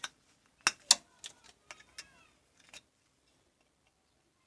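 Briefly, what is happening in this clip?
Irregular clicks, taps and knocks of a hard plastic charger case and metal hand tools being handled and set down on a workbench, some with a duller thud.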